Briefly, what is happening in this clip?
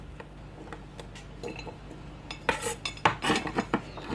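Kitchen knife tapping and scraping on a plastic cutting board and clinking against a ceramic plate as sliced onion pieces are pushed across.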